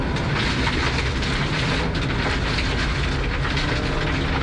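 A 1997 Mercedes-Benz C180 four-cylinder rally car running hard on a gravel stage, heard from inside the car: a steady engine drone through its custom 2.5-inch exhaust, with loose gravel rattling and pinging against the underside.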